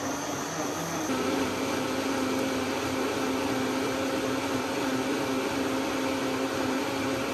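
Vitamix 6300 blender running on its automatic smoothie program, grinding soaked glutinous rice and water into a smooth batter: a steady motor whir whose note shifts up and settles about a second in.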